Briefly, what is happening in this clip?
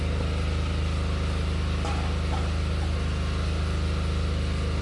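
An engine running steadily at a constant speed, a low unchanging hum.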